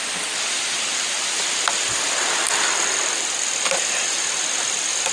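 Insects singing as a steady high-pitched drone over a background hiss, with about five short sharp clicks, the loudest about one and a half seconds in.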